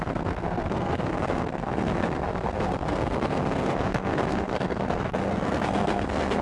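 Mazda MX-5 race car's four-cylinder engine running at steady revs, heard from inside the cabin over heavy wind and road noise.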